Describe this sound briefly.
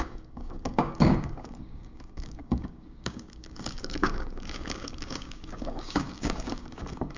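Packing tape on a cardboard box being slit with a small knife and peeled away: irregular scraping, tearing and crinkling with scattered sharp clicks.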